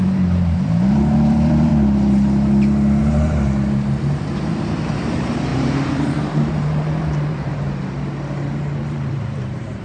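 Lamborghini Aventador SVJ V12 and Mercedes-AMG GT Black Series V8 pulling away at low speed in traffic; the engine note dips about half a second in, rises again, then holds steady.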